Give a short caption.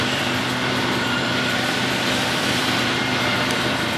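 Chain-driven live roller conveyor with pop-up chain transfers running steadily with a low mechanical hum, carrying a pallet load of steel plate.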